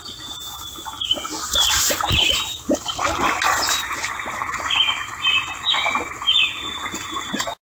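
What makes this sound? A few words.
mud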